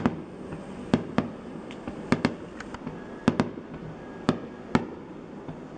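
Aerial firework shells bursting in a rapid-fire sequence: about a dozen sharp bangs, roughly one or two a second, some in quick pairs.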